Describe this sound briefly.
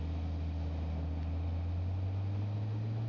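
Hummer SUV's engine pulling under load as the truck crawls over rough ground.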